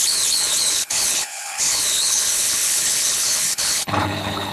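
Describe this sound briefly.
Benchtop drill press turning a large hole saw at slow speed as it cuts through 1 cm plywood: a steady hissing rasp of the teeth in the wood.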